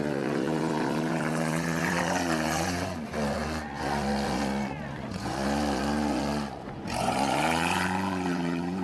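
Demolition derby cars' engines revving up and falling back, about five times in a row.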